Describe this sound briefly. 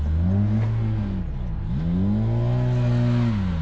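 Wheel loader's diesel engine revving up and falling back again and again as it lifts and dumps buckets of loam into a steel dump truck body. Loam pours and rattles into the bed.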